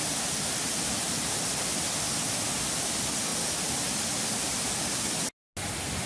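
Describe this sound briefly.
Rushing water of a rocky mountain stream tumbling over small cascades, a steady even rush of white water.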